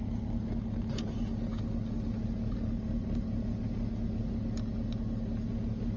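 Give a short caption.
Honda K20A2 2.0-litre four-cylinder engine in a Lotus Elise starting up and settling into a steady idle, heard from inside the cabin.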